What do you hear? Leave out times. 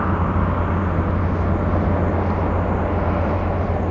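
Steady low mechanical rumble of distant industrial activity or traffic, an even drone with no distinct events.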